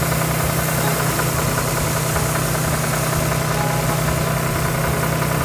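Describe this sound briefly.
Tractor engine running steadily at an even low pitch.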